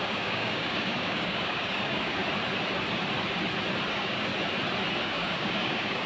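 A large waterfall rushing steadily as water pours down a tall rock face, an even, unbroken noise.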